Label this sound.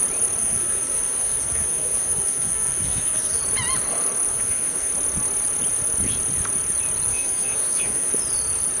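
insects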